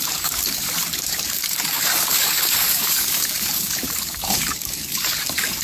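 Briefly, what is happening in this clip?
Water splashing and trickling as a man wading in a fish trap scoops fish with a round hand net, water streaming off the net and fish splashing at the surface.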